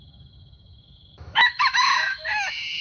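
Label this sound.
rooster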